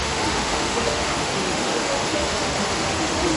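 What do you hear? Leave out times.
Steady rushing of a waterfall, water pouring onto rock.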